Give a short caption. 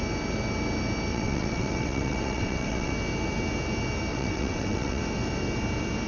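Aircraft engine noise heard inside the cabin.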